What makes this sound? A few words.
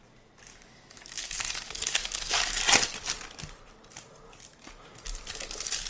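card pack wrapper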